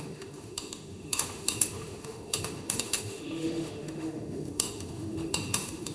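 Glass stirring rod clinking irregularly against the inside of a glass beaker as borax is stirred into rose water, a dozen or so light clinks over a low steady hum.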